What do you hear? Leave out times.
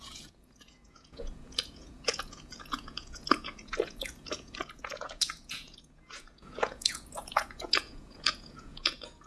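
Close-miked chewing of a soft lemon-filled doughnut dusted with powdered sugar: a steady run of wet, sticky mouth clicks and smacks.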